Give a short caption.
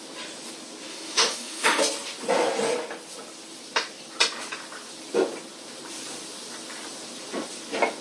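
Forks and spoons clinking and scraping against plates and bowls as several people eat spaghetti, in short irregular knocks.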